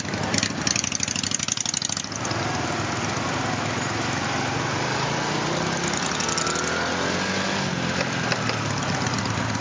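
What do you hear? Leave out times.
Motorbike engine running while riding slowly through dense street traffic, with heavy wind rush on the microphone.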